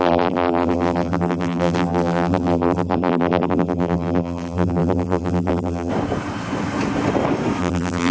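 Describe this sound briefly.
Ford Mustang SVT Cobra's 4.6-litre DOHC V8, fitted with a wet nitrous kit, revving and accelerating hard, its pitch climbing in several rising sweeps.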